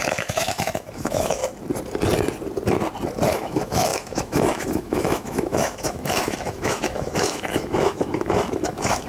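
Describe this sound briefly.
Raw lotus root being bitten and chewed up close, a dense run of crisp, wet crunches.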